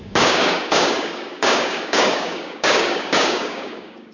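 Six 9mm pistol shots from a Glock 34, fired at an even pace about 0.6 seconds apart, each followed by a long echo off the walls of an indoor range.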